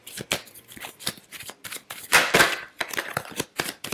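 A deck of tarot cards being shuffled by hand: a quick run of card slaps and flicks, with a louder rustling rush of cards a little past the middle.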